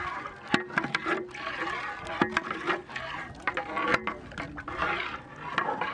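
Beaten eggs being stirred with a long stick in a large aluminium pot: liquid sloshing, with the stick knocking against the pot now and then.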